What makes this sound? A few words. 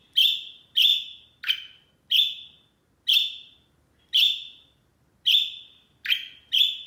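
budgerigar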